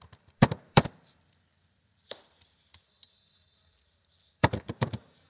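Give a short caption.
Computer keyboard being typed on.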